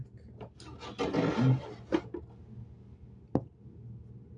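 Handling noise: rubbing, then a couple of clicks, the sharpest about three and a half seconds in.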